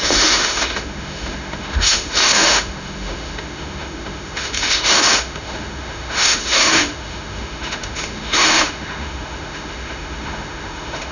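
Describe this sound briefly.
A person slurping Korean ramen noodles in about ten short, separate slurps, with quieter chewing and small clicks between them.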